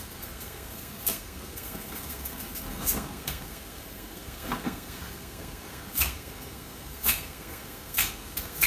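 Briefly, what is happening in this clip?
Hands massaging a bare back: irregular short, sharp skin slaps and clicks, about a dozen, spread unevenly through the massage strokes.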